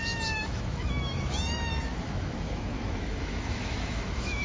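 Hungry stray cats meowing to beg for food: four separate meows, a long one at the start, two shorter ones around a half and one and a half seconds in, and another near the end.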